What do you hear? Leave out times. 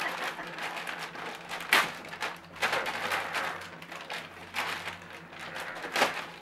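Gift wrapping paper crinkling and tearing in irregular bursts as a dog tugs at a wrapped present.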